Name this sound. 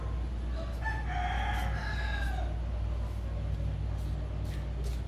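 animal call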